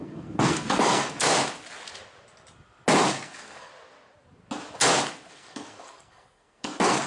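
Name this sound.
rifle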